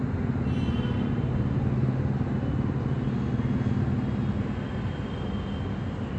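Steady rumble of passing vehicles with a low engine drone, easing slightly about four and a half seconds in.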